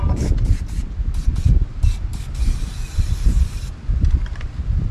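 Cooking oil sprayed from a bottle over a frying pan: a run of light clicks and knocks as the bottle is handled, then one spray hiss lasting about a second and a half, starting about two and a half seconds in. Low wind rumble on the microphone underneath.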